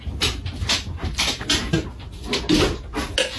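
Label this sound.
dog paws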